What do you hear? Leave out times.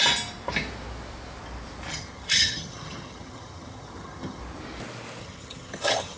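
Steel crane parts clinking and knocking as they are handled and fitted.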